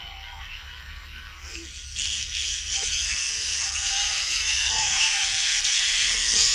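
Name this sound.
electric toothbrush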